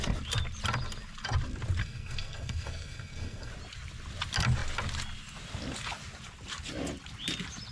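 Two Gloucestershire Old Spot gilts rooting and eating in wet mud and feed at close range: snuffling, chewing and short low grunts in an irregular run of noises, with a louder one about four and a half seconds in.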